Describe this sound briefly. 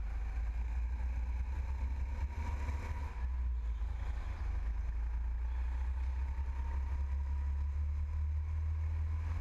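Go-kart running flat out around an indoor track, heard from a camera mounted on the kart: a steady heavy rumble with a whine that rises and falls as the kart speeds up and slows for the corners.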